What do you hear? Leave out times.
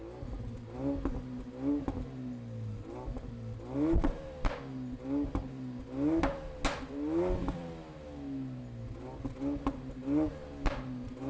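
Ford Focus RS's turbocharged 2.3-litre four-cylinder engine revved in repeated short blips at a standstill through a Milltek resonated exhaust with its valve open in sport mode. Sharp pops and bangs crack from the tailpipes as the revs fall after each blip.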